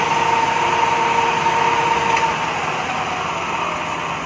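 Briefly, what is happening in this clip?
Centre lathe running with a steady whine as it finishes turning a step on a bar down to 12 mm diameter.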